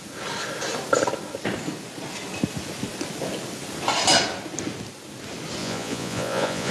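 Metal communion bread trays being lifted and handled, with rustling and a few light clinks, and a sharper rustle about four seconds in.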